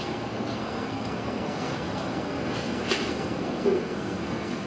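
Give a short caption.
Hammer blows on steel parts of a Jeep's front suspension: a couple of isolated strikes.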